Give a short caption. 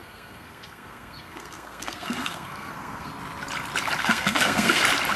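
A hooked carp thrashing and splashing at the water's surface close to the bank as it is played toward the landing net.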